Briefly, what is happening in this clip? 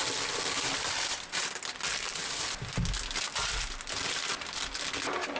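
Crinkling and crackling of a clear plastic package and a thin aluminium foil pot being handled and unwrapped, in irregular bursts.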